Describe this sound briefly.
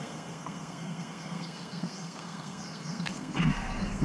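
Steady outdoor riverbank ambience.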